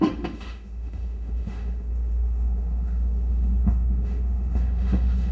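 Aluminium lid settling onto a cooking pot with a short clatter at the start, then a steady low rumble from the covered pot over a gas burner, with a few faint ticks.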